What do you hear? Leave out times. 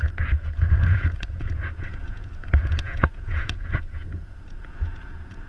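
Skiing through deep powder heard on a body-worn camera: a steady low rumble of wind buffeting the microphone over the hiss of skis through snow, with frequent sharp clicks and knocks from skis and poles.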